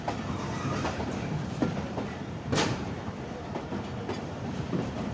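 Khyber Mail passenger train rolling slowly out of a station, heard from aboard: a steady rumble with wheels clacking over rail joints, the sharpest clack about two and a half seconds in.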